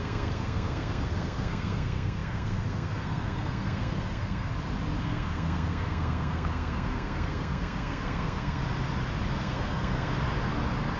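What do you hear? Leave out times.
Steady motor-vehicle traffic noise with a constant low rumble.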